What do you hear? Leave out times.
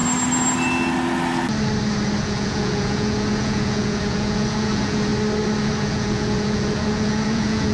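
Self-propelled forage harvester chopping corn for silage, with a dump truck running alongside: a loud, steady machine drone with a humming tone.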